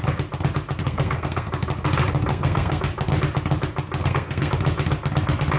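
Speed bag being punched in a fast freestyle rhythm, the leather bag rebounding off a wooden rebound board in a rapid, continuous rattle of thuds.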